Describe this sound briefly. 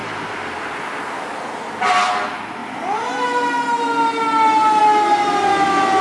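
Siren of a 2005 Seagrave fire engine running on an emergency response.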